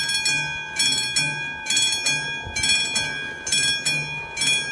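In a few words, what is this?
level crossing bell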